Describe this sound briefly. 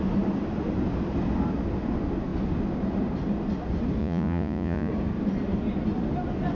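Electric commuter train running along the track, a steady rumble of wheels and running gear on the rails heard from the train itself.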